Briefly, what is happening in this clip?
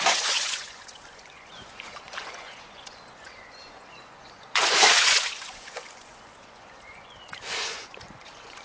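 Water splashing and trickling as a golden retriever dives and moves through it, with a handful of loud splashes and softer splashing and dribbling between them.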